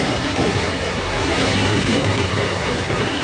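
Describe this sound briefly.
Patrol boat's engine running steadily under the wash of the sea.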